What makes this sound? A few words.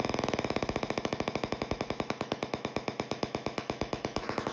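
Tesla coil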